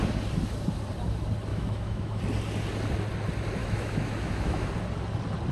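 Small sea waves breaking and washing up over sand in the shallows, a louder foamy rush at the start, then another rush about two seconds in. Wind rumbles on the microphone underneath.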